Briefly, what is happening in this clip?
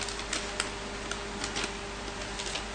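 Crackling and crinkling of a folded paper instruction sheet as it is unfolded and spread open by hand, a string of sharp rustles over a steady low hum.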